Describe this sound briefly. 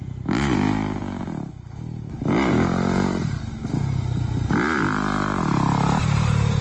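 Four-stroke dirt bike engine, a Yamaha YZ250F, revving hard and easing off over and over while wheelieing.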